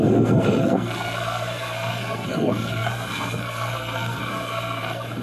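Diesel engines of a backhoe loader and a tractor running steadily. There is a louder, rougher stretch in the first second, then an even hum.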